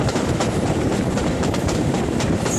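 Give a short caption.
Class 37 and Class 31 diesel locomotives hauling a train at speed, heard close up from a window behind them: a steady engine drone with a high whine over it, rushing air, and wheels clicking over the rail joints.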